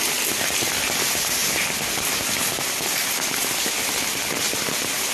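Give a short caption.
Steady heavy rain falling on a wet concrete courtyard, many individual drops ticking and splashing close by against a constant hiss.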